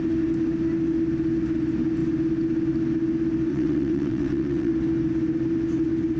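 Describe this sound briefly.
Cabin noise inside a Boeing 787-9 airliner as it taxis: a steady low rumble with one constant hum tone running through it, unchanging throughout.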